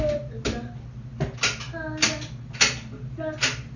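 Irregular sharp clicks and knocks, about eight in four seconds, from buckling straps and handling the padded bath transfer bench.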